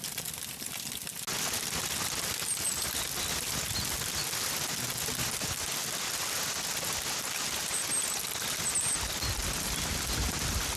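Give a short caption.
Wood campfire crackling and popping.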